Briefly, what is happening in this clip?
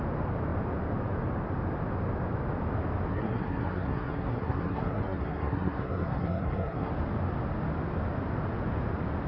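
Large waterfall pouring close by: a loud, steady rush of falling water with no pauses.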